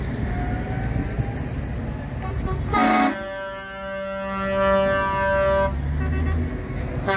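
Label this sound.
truck horn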